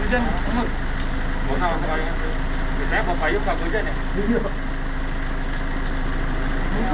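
A vehicle engine idling with a steady low hum under quiet chatter of several voices. The hum cuts off near the end.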